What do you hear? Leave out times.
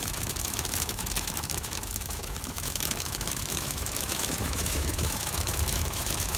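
Rain beating on a car's windshield and body while the car drives through a thunderstorm, over a steady low rumble of wind and road.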